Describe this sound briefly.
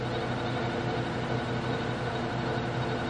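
Littleford M-5 stainless steel plow mixer running, its 3 hp motor turning four plows on the shaft: a steady, even hum with a strong low tone that does not change.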